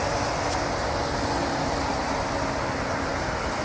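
Steady wind blowing across the microphone, with a low buffeting rumble under an even rushing noise.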